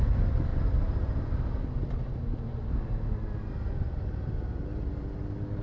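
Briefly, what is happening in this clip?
Wind rushing over a helmet camera on a moving Honda Deauville V-twin motorcycle, with the engine running underneath.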